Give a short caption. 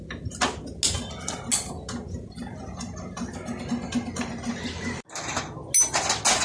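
Wrenches and metal engine parts clinking and knocking as a VW Beetle engine is taken apart by hand: irregular sharp metallic clicks.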